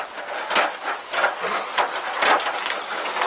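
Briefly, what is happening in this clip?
Chicken wire being scrunched up by hand and pushed into the open end of a chicken-wire tube, an irregular run of small rustles, rattles and clicks.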